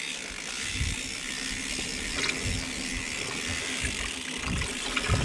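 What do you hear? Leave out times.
Mountain bike rolling along a dirt trail: steady tyre and drivetrain noise with irregular low thumps of wind and bumps on the microphone.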